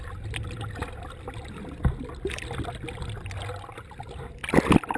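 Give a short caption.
Water sloshing and gurgling around a camera held just under the surface, with scattered bumps and knocks.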